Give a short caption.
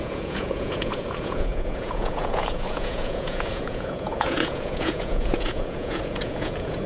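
A steady hiss.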